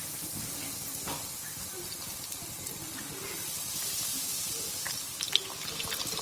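Breadcrumb-coated bread-and-potato patties sizzling as they deep-fry in hot oil: a steady hiss with scattered crackles and pops. A second patty goes into the oil partway through, and the popping grows busier after it.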